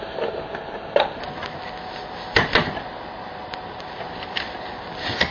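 Sharp clicks and taps of a lock pick set and its case being handled, with metal picks knocking against the case. There is one click about a second in, two close together midway, and a quick run of clicks near the end.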